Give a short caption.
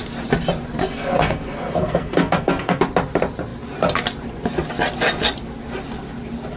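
Metal fork clinking and scraping against a stainless steel mixing bowl while turning seasoned steaks in their marinade: irregular knocks and clicks throughout.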